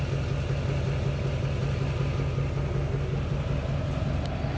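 Lifted pickup truck's engine idling close by: a loud, steady low rumble with an even pulse.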